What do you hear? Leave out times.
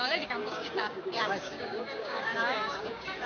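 Only speech: people talking, with other voices chattering around them.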